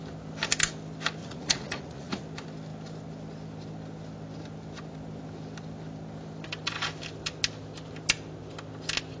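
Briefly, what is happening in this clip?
Scattered light metal clicks and taps of bolts being set and started by hand into the engine, in a few small clusters, over a steady low hum.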